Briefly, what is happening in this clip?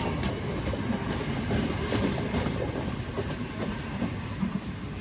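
Queensland Rail stainless-steel electric suburban train rolling past close by, wheels clicking over the rail joints.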